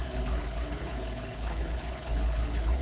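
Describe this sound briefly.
Small outboard motor running steadily, pushing a fishing boat along, with a deep rumble and a constant hum.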